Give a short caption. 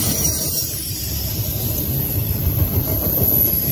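Double-stack intermodal freight train's well cars rolling past close by: a steady low rumble of steel wheels on rail.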